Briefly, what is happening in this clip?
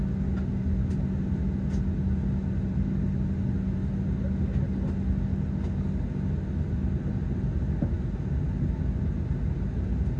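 Steady cabin drone of a Boeing 737-800 taxiing: a low rumble with a constant hum, and a few faint clicks.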